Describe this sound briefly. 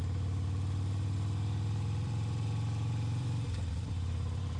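Harley-Davidson Sportster Forty-Eight's air-cooled 1200 cc V-twin running through a Two Brothers Racing 2-into-1 exhaust while riding.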